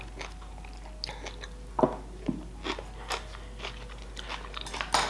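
Close-up mukbang chewing of a mouthful of poke with chuka seaweed salad: wet mouth sounds and irregular crunching bites, with two louder crunches about one and a half and four and a half seconds in.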